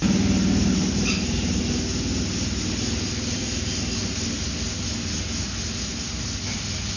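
A low rumbling noise that starts suddenly just after the start and slowly fades, with a brief faint chirp from the rose-ringed parakeet about a second in.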